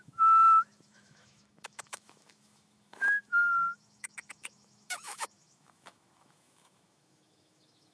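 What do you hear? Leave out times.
A person whistling short, clear notes in quick runs of two to four.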